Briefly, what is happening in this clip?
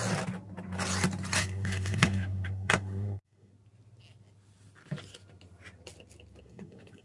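A knife blade drawn along a steel ruler, cutting through a sheet of leather: scratchy rasping strokes with a few sharp clicks.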